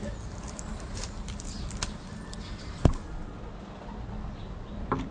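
Handling noise as a cardboard rod tag and a padded rod bag are moved over a wooden table: scattered light clicks and rustles, one sharp knock about two and a half seconds in and a fainter one near the end, over a steady low background rumble.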